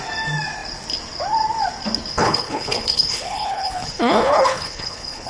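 A young kitten gives several short, arching mews in protest while it clings to a feeding-bottle nipple and will not let go. The loudest mew, about four seconds in, drops in pitch with a rough, growly edge. A couple of sharp clicks come about halfway through.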